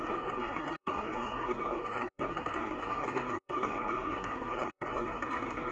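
Tabletop chocolate melanger (stone refiner) running with a steady mechanical hum while chocolate liquor is fed into its drum. The sound is broken by brief silent gaps about every second and a quarter.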